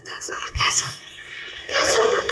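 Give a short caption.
Soft whispered voice in a few short, breathy bursts.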